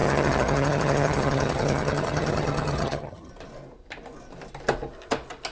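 Juki sewing machine running a straight stitch with a fast, even stitching rhythm, stopping about two and a half seconds in; a few light clicks and rustles follow.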